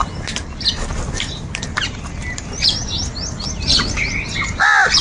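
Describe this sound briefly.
A flock of house crows cawing on and off, with harsh calls coming in clusters.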